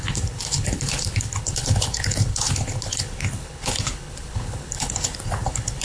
Doing a few typing speed tests on my 5-year-old dell laptop. Average WPM around 70, average accuracy around 96%. Recorded on TC Tonor microphone